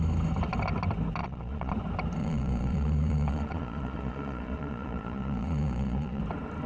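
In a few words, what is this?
boat engine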